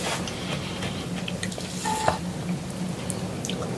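Close-up wet chewing and mouth sounds of a person eating by hand, with scattered short clicks, over a low steady hum.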